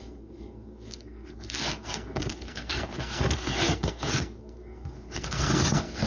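Scissors cutting through plastic wrap and packing tape along a cardboard box's seam: irregular scraping and tearing that starts about one and a half seconds in, pauses briefly, then picks up louder near the end with a sharp click.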